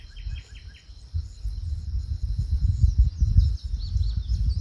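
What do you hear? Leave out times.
Steady high drone of insects, with birds chirping and trilling now and then, over a low, uneven rumble of wind on the microphone.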